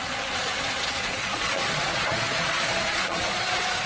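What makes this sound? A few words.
frying food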